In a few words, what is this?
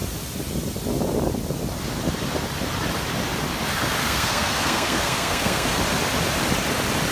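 ocean waves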